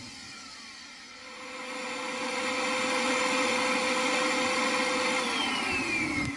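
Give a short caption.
Small electric suction motor of a homemade cigarette-smoking machine starting up and whirring steadily with a steady hum.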